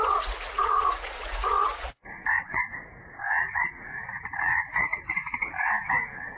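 Splashing, rushing water with three short sounds about a second apart. After a sudden cut near two seconds in, a frog croaks over and over in quick pulsed calls.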